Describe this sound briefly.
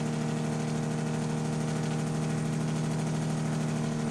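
Semi-truck diesel engine running at highway speed, heard inside the cab as a steady, even drone.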